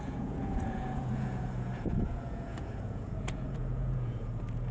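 Vehicle engine running steadily with a low hum, with a single loud thump about two seconds in.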